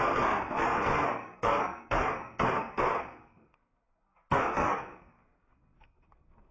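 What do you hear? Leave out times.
CZ 75 Shadow pistol firing strings of rapid shots in quick pairs and bursts, with short pauses between groups, each shot sharp with a brief echo.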